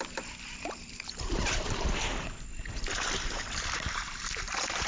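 Scattered knocks and clatter of things being handled in a jon boat, with a louder low rumble of movement about one and a half seconds in.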